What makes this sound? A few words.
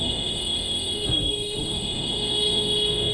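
horn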